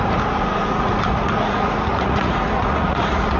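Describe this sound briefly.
Hard squeegee being pressed and swept left and right over wet dry-adhesive window film on a glass pane, squeezing the water out from under it.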